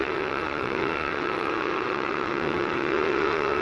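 Yamaha YBR Factor 125's single-cylinder engine running steadily while riding, with the even hiss of tyres on a wet, flooded road.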